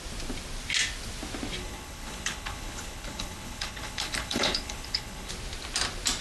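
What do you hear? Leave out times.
Irregular sharp clicks and clinks of hands and tools working timing-chain parts loose at the front of an opened engine.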